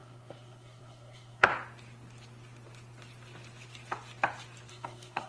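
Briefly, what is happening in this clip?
A spatula stirring a stiff flour-and-starter mix in an enamel bowl, with soft scraping and occasional sharp knocks and clicks against the bowl. This is whole-wheat flour being worked into a homemade levain starter. A low steady hum runs underneath.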